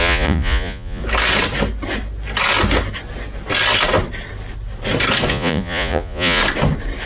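Socket ratchet clicking in short bursts, about one a second, as it drives a 10 mm screw into the plastic underbody cover with repeated hand strokes.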